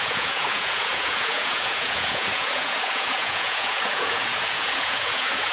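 Small forest waterfall and rocky stream running, a steady even rush of water.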